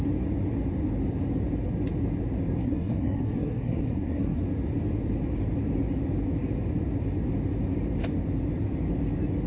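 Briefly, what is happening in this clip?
Steady cabin noise inside an Airbus A320 on approach: a loud, even rumble of jet engines and airflow over the fuselage, heavy in the low end and unchanging throughout.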